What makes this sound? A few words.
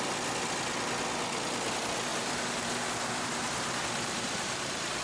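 tractor engine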